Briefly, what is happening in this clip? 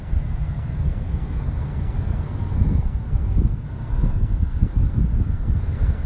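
Wind buffeting the microphone: a gusty, uneven low rumble, with faint distant road traffic behind it.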